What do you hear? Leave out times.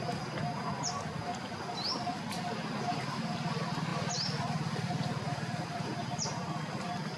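Outdoor ambience.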